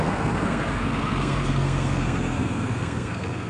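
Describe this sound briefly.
Road traffic noise on a city street.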